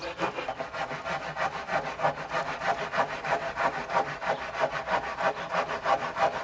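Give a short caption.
Hand saw cutting through a wooden plank in quick, even back-and-forth strokes.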